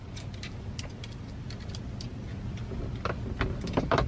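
Light clicks and taps of a car-seat bag hook being fitted onto a headrest post by hand, scattered, with a few louder clicks near the end.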